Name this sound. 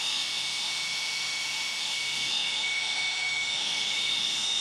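torch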